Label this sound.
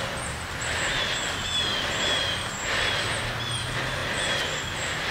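leaf rustling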